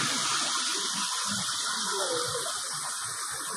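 Shallow mountain stream running over rocks: a steady rush of water.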